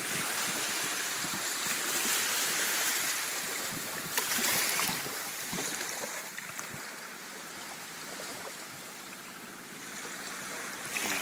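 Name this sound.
surf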